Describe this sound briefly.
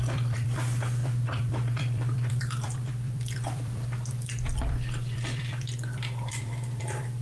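Close-miked chewing and biting of sauced boneless fried chicken, with irregular crunchy clicks and wet mouth sounds, over a steady low hum.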